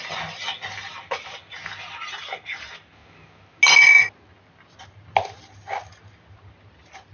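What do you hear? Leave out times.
Steady hiss from a stainless steel pot boiling on a gas stove, with a metal spoon clinking against the pot as it is stirred.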